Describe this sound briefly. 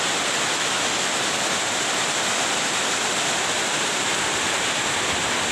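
Steady rushing of a fast, shallow mountain stream tumbling over rocks.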